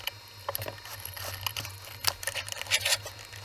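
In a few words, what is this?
electronics enclosure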